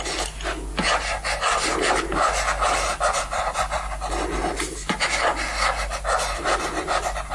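Pen writing on paper close to the microphone, a series of short faint scratching strokes, with soft breathing in between.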